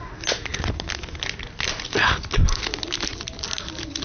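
Packaging being bitten and torn open by teeth: crinkling and crackling with sharp tearing clicks, and a dull thump about two and a half seconds in.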